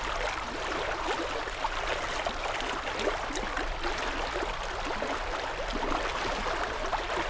Strömbäck-Kont naturreservat seashore, Umeå. Sea sounds
(Bothnian) Sea sounds on rocks.